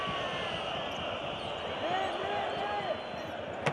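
Basketball arena crowd noise with sneakers squeaking on the hardwood court about two to three seconds in, and one sharp bang near the end as a shot hits the rim.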